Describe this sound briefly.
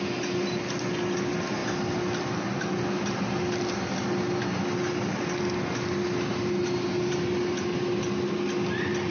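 Steady machinery hum from a ship, holding two constant low tones, with faint light clicks and rustles over it.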